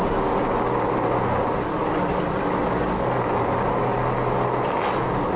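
Steady engine and road drone from a pursuing police patrol car, picked up by its dash camera, with a short burst of noise near the end.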